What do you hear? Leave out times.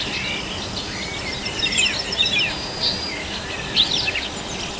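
Common cranes calling.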